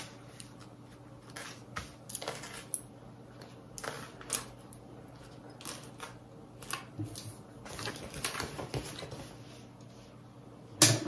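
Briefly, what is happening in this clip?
Kingmax GC0302 industrial sewing machine stitching vinyl.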